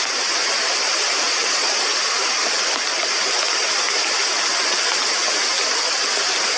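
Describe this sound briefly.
Sudden summer rain shower falling steadily: an even hiss of rain, with a few faint ticks of drops.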